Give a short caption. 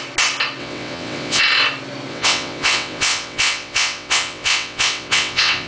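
Hand hammer striking a fluxed steel frame corner on an anvil to forge-weld it, each blow ringing brightly. After a few blows and a short pause.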